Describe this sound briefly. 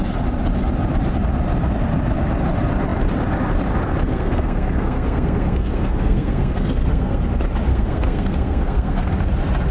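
A Class 47 diesel locomotive, 47376, passes with its Sulzer twelve-cylinder engine running as it hauls a passenger train. Its coaches follow, rolling by with a continuous rumble and repeated clicking of wheels over rail joints.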